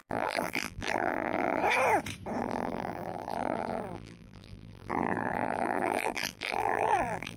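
Young black-and-tan puppy growling in play as it mouths a person's fingers, in two spells with a few short falling yelps.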